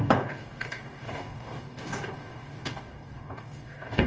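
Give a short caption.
Scattered light knocks and clatter of kitchen utensils handled on a tabletop: about half a dozen separate short strikes with quieter gaps between.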